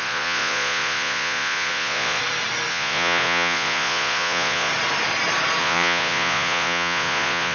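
A machine running steadily with a faint whine, a little louder from about two and a half seconds in.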